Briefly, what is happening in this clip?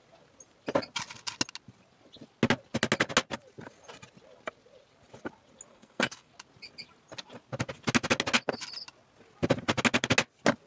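Pallet-wood slats knocking and clattering against each other and the work surface as they are handled and laid out, in about half a dozen short bursts with quiet stretches between.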